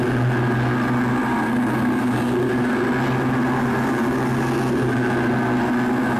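Loud, steady drone with a constant low hum and a fainter high tone held above it, like a machine running without let-up.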